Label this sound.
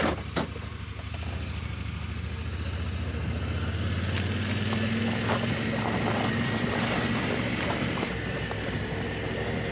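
vehicle engine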